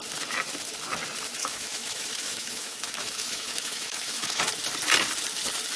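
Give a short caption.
An onion and spice mixture sizzles in a frying pan as cut okra is added to it by hand, with scattered knocks and clatters of pieces landing in the pan.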